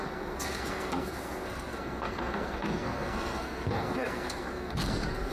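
Junk being thrown out of a metal-sided trailer at a dump: a string of irregular bangs and clatters, the loudest a heavy thud about four and a half seconds in, over a steady background rumble.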